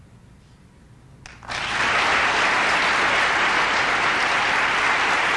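Studio audience applauding, breaking out suddenly about one and a half seconds in after a hush and then holding steady and loud.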